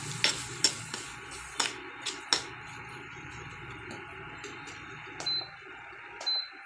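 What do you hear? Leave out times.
Dried-fish chutney mixture sizzling in oil in a frying pan, with a steady hiss.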